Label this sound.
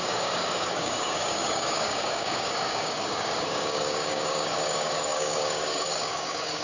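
rice harvester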